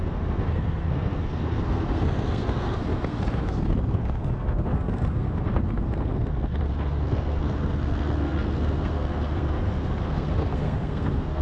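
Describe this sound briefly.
Diesel engine of a 1984 Peterbilt 362 cabover semi pulling a loaded trailer, heard from the trailer with tyre and wind noise.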